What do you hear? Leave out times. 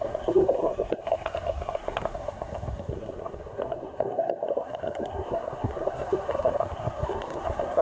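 Muffled underwater sound from a snorkeler's waterproof camera.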